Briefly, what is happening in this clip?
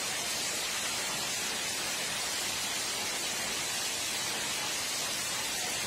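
Heavy hail falling and pelting the ground, a dense, steady hiss with no let-up.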